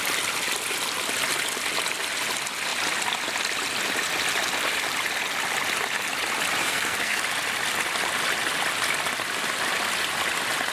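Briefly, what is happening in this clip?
A forest creek rushing, a steady wash of water.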